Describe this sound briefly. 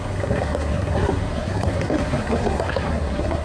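SsangYong Rexton Sports pickup's tyres rolling slowly over loose gravel and stones on a bumpy track: irregular crunching and popping of stones under the tread, with a few sharper cracks, over a steady low hum.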